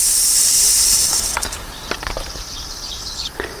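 Yellow-phase timber rattlesnake rattling its tail, a steady high buzz that dies away about one and a half seconds in. This is the coiled snake's defensive warning.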